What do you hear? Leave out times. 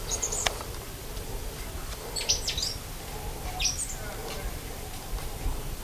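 Small birds calling.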